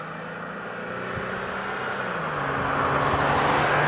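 Jeep Gladiator Mojave pickup approaching and passing at speed on pavement: engine hum and tyre noise growing steadily louder, the engine note dropping slightly about halfway through, then cutting off suddenly near the end.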